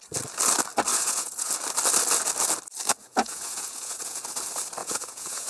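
Clear plastic protective bottle wrapping crinkling and tearing as it is cut open with a knife and pulled off two bottles. The rustling is loudest in the first half and fainter after about three seconds.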